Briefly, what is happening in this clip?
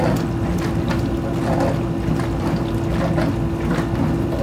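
KitchenAid KDPM604KPS dishwasher running mid-cycle: a steady motor hum and rumble.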